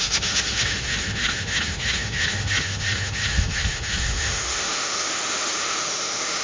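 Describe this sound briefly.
Sandpaper rubbing on a rosewood axe handle.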